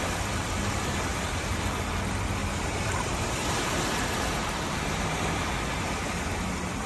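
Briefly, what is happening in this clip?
Shallow surf washing in over a flat sandy beach, a steady even rush of water.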